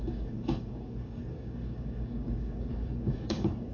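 A few faint, sharp clicks and taps from small objects being handled on a work surface: one a little under a second in, then three in quick succession near the end.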